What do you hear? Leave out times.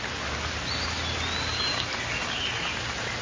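Steady hiss of falling rain with a bird calling over it in short, twittering phrases a few times.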